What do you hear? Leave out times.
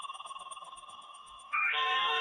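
Telephone-line sounds with the narrow, thin quality of a phone line. There is a steady hiss of an open line.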